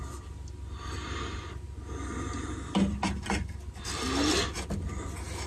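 Air filter cover being fitted onto a McCulloch Mac 10-10 chainsaw by hand: a sharp click about three seconds in, two lighter knocks just after, then a brief rubbing squeak as the cover is pressed into place, over a faint low hum.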